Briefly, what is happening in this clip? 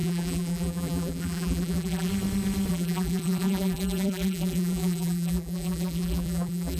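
A DJI F550 hexacopter's six electric motors and 10-inch propellers buzz steadily in flight, heard close up from the GoPro mounted on the craft.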